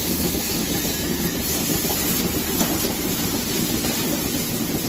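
Water hose spraying onto the steel pit and floor of a milking parlour: a steady hiss. Near the end it cuts suddenly to a different steady machine noise.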